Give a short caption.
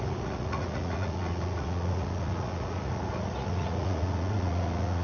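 A steady low mechanical hum, with a few faint clicks as a plastic direct-vent terminal cap is screwed onto its collar by hand.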